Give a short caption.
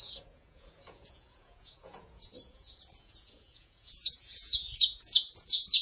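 Saffron finches calling and singing, the female calling and the male singing.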